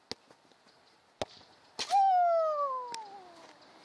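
A football struck with a sharp thud about halfway through, followed at once by a boy's long cry that falls in pitch and fades over nearly two seconds. Two lighter taps of the ball come before the kick.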